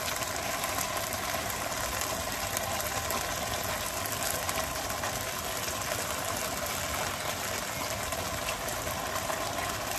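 Steady rushing noise from the stove area, where a pot of curry is steaming hard. The level stays even throughout, with no breaks or knocks.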